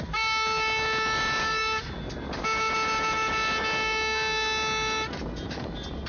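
A car horn blown in two long, steady honks, the second a little longer, one of the celebratory honks of a car parade, over road and wind noise from an open car.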